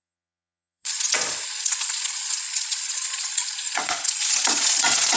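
Sliced onions sizzling in hot oil in a metal pan, cutting in suddenly about half a second in. From about three and a half seconds in, a steel spoon stirs them with clicks and scrapes against the pan.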